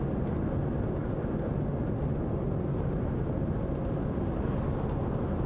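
Heavy goods vehicle's engine and road noise: a steady, loud, low drone.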